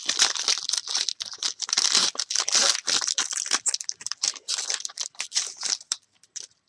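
Foil wrapper of a basketball trading-card pack crinkling and tearing as it is ripped open by hand, a dense crackle that stops near the end.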